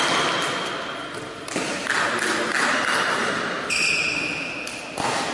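Badminton rally: a racket smashes the shuttlecock at the start, followed by further sharp racket hits and short high squeaks of court shoes on the sports-hall floor.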